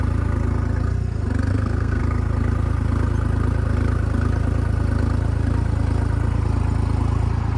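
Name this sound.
tractor engine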